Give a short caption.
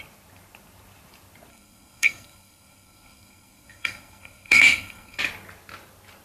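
Dog licking and nosing at a plate on the floor: a few scattered wet clicks and smacks.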